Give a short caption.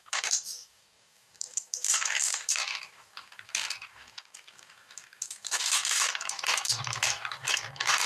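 Marbles rolling and clattering down a plastic marble run, clicking over the cascade steps and chutes.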